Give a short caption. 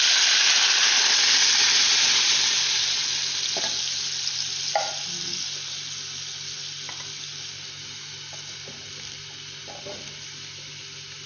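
Canned fava beans and their liquid hitting hot oil and browned garlic in an aluminium pot.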